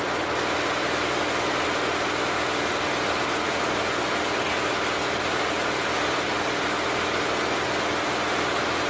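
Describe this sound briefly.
Richpeace 20-head flat embroidery machine stitching at 1200 RPM: all heads running together in one loud, steady mechanical drone with a constant hum, unbroken throughout.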